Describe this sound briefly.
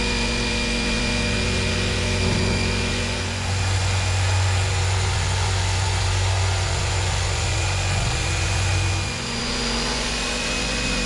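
Corded power saw running steadily as it cuts through wooden board siding, its pitch wavering a little under load.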